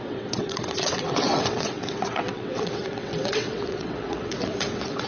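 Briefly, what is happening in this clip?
Clear plastic shrink wrap on a smartphone box crackling and crinkling as fingers peel it off, with sharp clicks and taps against the cardboard.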